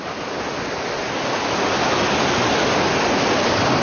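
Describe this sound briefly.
Sea surf washing against the rocks.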